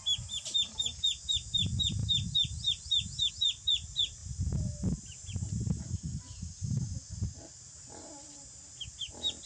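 Ducklings peeping: a rapid series of high, falling peeps, about five a second, that stops about four and a half seconds in and starts again near the end. A low rumbling noise runs underneath through the middle.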